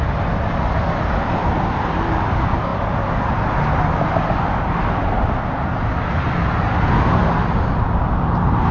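Road traffic on a wide street: a steady rumble of cars driving by, swelling as vehicles pass.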